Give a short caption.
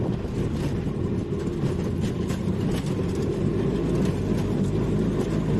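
Auto-rickshaw engine running steadily as it drives, heard from inside the open cab.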